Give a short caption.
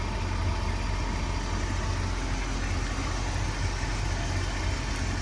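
Nova Bus LFS transit bus idling with a steady low engine hum.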